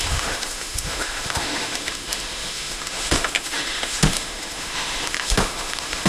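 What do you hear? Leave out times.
Ice axe picks swung into the ice of a frozen waterfall.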